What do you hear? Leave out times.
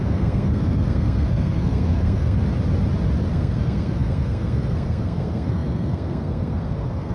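Ocean surf rushing onto a beach, with wind on the microphone.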